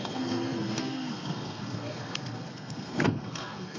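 Voices of people in boats on a lake, one drawn-out call in the first second or so, over a steady rush of wind and water noise, with a single knock a little past three seconds in.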